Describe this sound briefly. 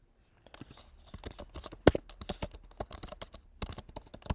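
Typing on a computer keyboard.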